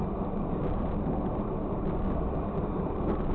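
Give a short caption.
Railcar running slowly along the track, heard from the cab.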